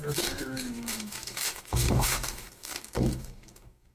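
Foil trading-card pack wrapper being torn open and crinkled, with a loud rip about two seconds in and a second, shorter one a second later.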